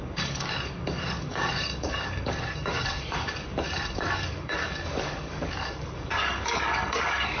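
Seeds and nuts being stirred in a dry, hot pan while they dry-roast, a utensil scraping and knocking against the pan about twice a second. The strokes start about half a second in and grow quicker and louder near the end.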